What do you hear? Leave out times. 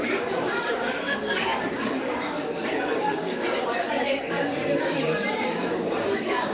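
Indistinct chatter of a congregation, many people talking at once in a large room, with no single voice standing out.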